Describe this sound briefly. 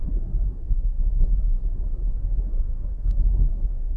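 Low, steady rumble of a car's engine and tyres heard from inside the cabin through a dashboard camera's microphone, with a few short thumps.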